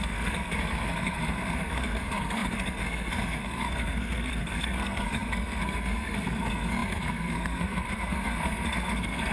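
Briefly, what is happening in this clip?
Nissan VQ35 3.5-litre V6 engine of a Chenowth off-road race buggy running steadily and loudly while the buggy is raced along a dirt track, picked up by a camera mounted on the buggy.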